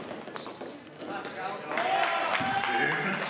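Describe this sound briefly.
Basketball game sounds in an echoing gym: the ball bouncing on the court, sneakers squeaking, and players and spectators shouting and talking without clear words.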